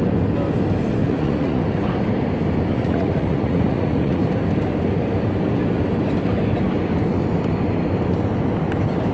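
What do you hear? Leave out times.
Steady cabin noise of an Airbus A320 airliner descending on approach: engine and airflow rumble, heaviest in the low end, at an even level throughout.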